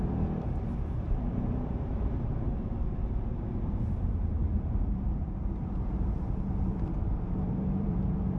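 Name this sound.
car engine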